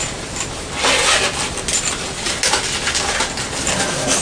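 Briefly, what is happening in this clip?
A clear plastic zippered package being handled, with scattered crinkles, rustles and clicks of the plastic.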